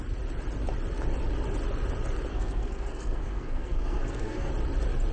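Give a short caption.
Rumble of an SUV driving slowly along a dirt road, with wind buffeting the microphone.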